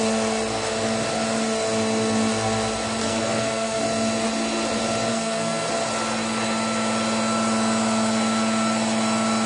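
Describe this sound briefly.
Electric motor running steadily and loudly without a break: a constant hum with a whine over a rushing noise.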